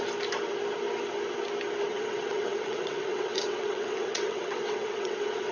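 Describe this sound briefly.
Arc welding on steel: a steady electrical hum with scattered sharp crackles and clicks, bunched in short runs.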